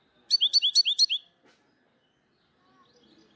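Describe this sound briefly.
A songbird chirping.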